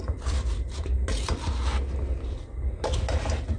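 Wooden spoon stirring chunks of raw pumpkin, grated fresh coconut and sugar in a pot: a run of irregular rustling, scraping strokes.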